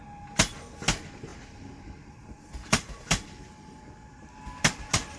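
PESA Elf 2 electric multiple unit departing: its wheels knock in pairs over a rail joint, three times, the pairs coming a little quicker as the train gathers speed, over a steady electric whine from the drive.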